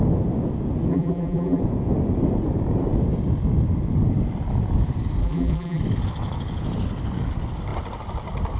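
Wind rumbling on the microphone, with the faint whine of an electric RC helicopter's motor and rotor rising and falling in the middle.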